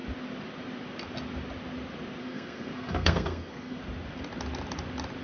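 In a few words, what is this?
drum unit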